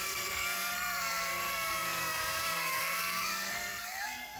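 5-inch FPV quadcopter's motors and propellers whining as it flies low close by, a steady buzzing whine of several tones together. The pitch rises near the end as it throttles up.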